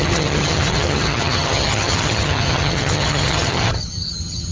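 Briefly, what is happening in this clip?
Insects chirring steadily in a high continuous trill with a pulsing trill above it, faint.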